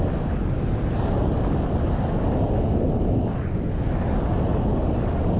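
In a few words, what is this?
wind noise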